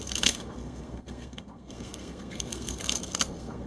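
A spoon tossing chili-seasoned cucumber and onion in a glass bowl, with wet crackling and scraping in two bursts: one at the start and one around three seconds in. Lettuce leaves are being added to the bowl by the end.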